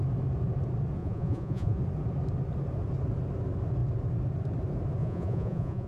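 Steady low rumble of an airliner cabin in flight, with a couple of faint clicks near the middle; it cuts off suddenly near the end.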